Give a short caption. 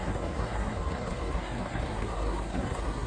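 Scania R420 truck's 12-litre inline-six diesel engine idling steadily.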